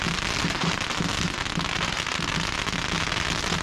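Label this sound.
firecrackers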